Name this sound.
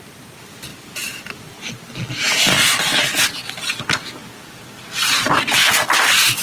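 paper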